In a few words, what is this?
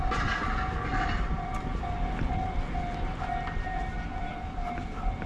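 crossing bell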